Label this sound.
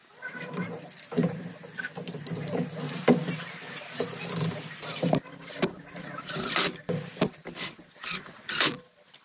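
drill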